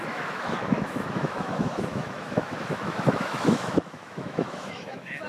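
Wind buffeting the microphone on the open upper deck of a moving bus, with road and traffic noise underneath. The rush of wind cuts off suddenly a little after three and a half seconds in.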